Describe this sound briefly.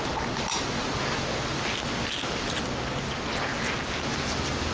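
A skunk chewing soft food.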